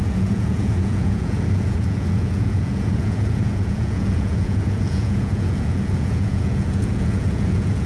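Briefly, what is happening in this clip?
Steady low rumble of a Boeing 787-9 airliner cabin in flight: engine and airflow noise with a low hum.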